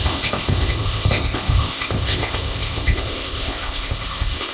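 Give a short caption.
Ginger-garlic paste and chillies sizzling in hot oil in a metal pot, being fried until the raw smell is gone. A steel spatula scrapes and taps against the pot as it stirs.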